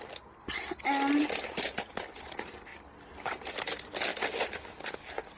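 Packaging crinkling and rustling in irregular crackles as school supplies are handled and pulled out, with a brief hum of voice about a second in.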